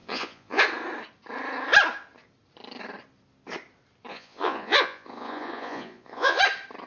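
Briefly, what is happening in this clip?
Puppy play-growling while mauling a plush toy: a long run of short growls broken again and again by sharp, louder yaps.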